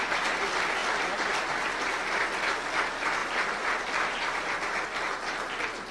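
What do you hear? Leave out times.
Audience applause from a large crowd of banquet guests.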